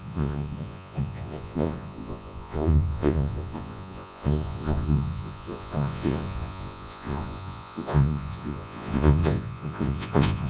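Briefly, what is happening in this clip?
Handling noise while a freshly caught crappie is held and unhooked close to the microphone: irregular low rumbling and bumps.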